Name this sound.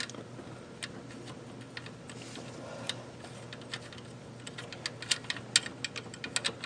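hand tools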